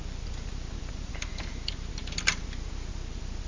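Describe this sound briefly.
Typing on a computer keyboard: a few scattered keystrokes.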